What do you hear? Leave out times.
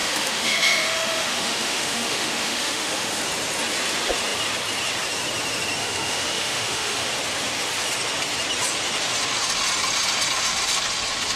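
A track renewal train working on the line: steady heavy machinery noise with rail-wheel and metal handling sounds.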